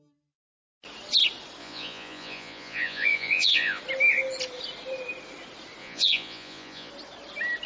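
A guitar chord rings out and fades away. After a moment of silence, birds sing: a few sharp chirps and warbling calls over a steady hiss.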